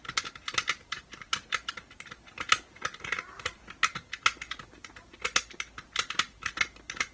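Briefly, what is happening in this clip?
Rapid, irregular clicking from the time-setting wheel of a battery-powered clock, turned by hand to move the hands, with light handling of its plastic case.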